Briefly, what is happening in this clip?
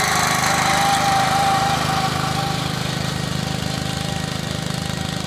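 Wheel Horse garden tractor engine running steadily under load while pulling a plow through the soil.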